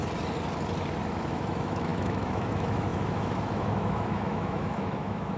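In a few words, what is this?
motorcycle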